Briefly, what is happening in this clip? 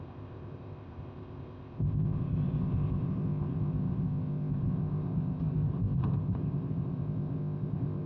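Road noise inside a moving car in town traffic.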